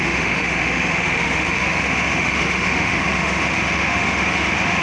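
A motor vehicle's engine running steadily, an even low hum with a constant hiss above it.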